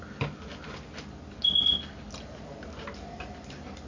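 Light clicks and taps of wooden chopsticks against plastic sushi takeout trays. About one and a half seconds in comes a brief high-pitched squeak, the loudest sound here.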